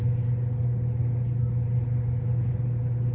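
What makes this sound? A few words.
room hum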